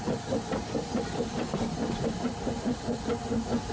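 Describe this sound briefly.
Narrow-gauge Double Fairlie steam locomotive pulling away from a standstill, with a hiss of escaping steam throughout.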